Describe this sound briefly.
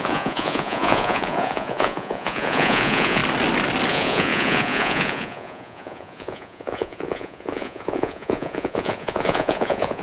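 Western film soundtrack.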